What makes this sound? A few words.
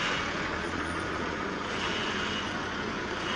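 truck crane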